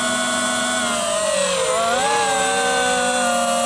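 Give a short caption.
DJI FPV drone's electric motors and propellers whining in flight, the pitch rising and falling with throttle changes.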